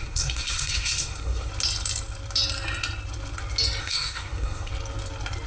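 A battered paneer pakora deep-frying in hot oil in a steel kadhai: a faint sizzle with short bursts of crackle about once a second, over a steady low hum.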